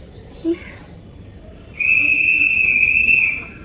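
A high, steady whistle-like tone held at one pitch for about a second and a half, starting about two seconds in and then fading out.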